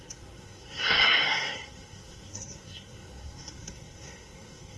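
A person's breath or sigh, a short hissing exhale about a second in that lasts under a second. Otherwise only low background hiss, with a few faint clicks later.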